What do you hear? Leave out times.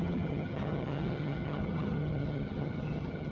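Train running over elevated railway tracks, heard from beneath the viaduct as a loud, steady rumble.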